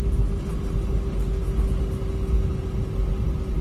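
Airbus A320 airliner running: a steady low rumble with a steady mid-pitched hum over it.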